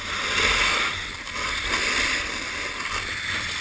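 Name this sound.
snowboard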